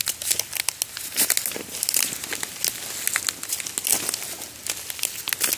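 Footsteps crunching and crackling through wet leaf litter and small twigs, an irregular run of sharp crackles.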